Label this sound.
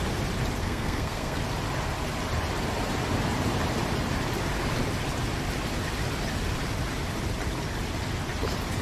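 rain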